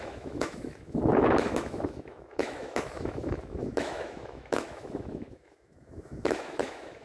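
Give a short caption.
Watt Imaginator, a 19-shot 25 mm consumer firework battery, firing.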